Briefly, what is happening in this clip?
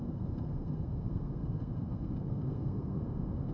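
Car being driven, heard from inside the cabin: a steady low rumble of engine and tyres on the road.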